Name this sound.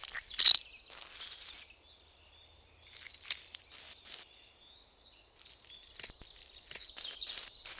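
trowel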